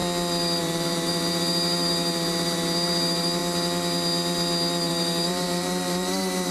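NEX N.E.O. quadcopter's electric motors and propellers droning at a near-constant pitch, heard from the GoPro mounted on the craft, with a brief dip and wobble in pitch near the end.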